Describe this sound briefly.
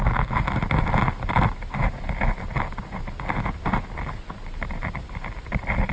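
Muffled underwater sound picked up by a camera on a riverbed.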